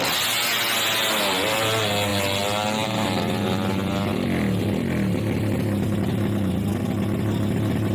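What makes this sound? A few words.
motorcycle engine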